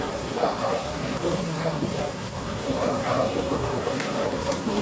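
Food sizzling in hot oil on a pan, a steady hiss, with people talking in the background.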